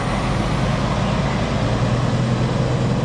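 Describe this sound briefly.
Diesel fire engine (pumper) driving slowly past close by.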